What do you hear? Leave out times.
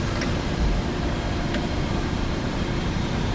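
Steady machine running noise in a machine shop.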